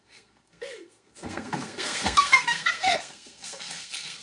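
A person laughing and giggling for a few seconds, starting about one and a half seconds in.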